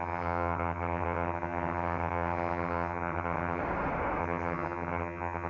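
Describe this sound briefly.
Jet airliner engines running with a steady rumble.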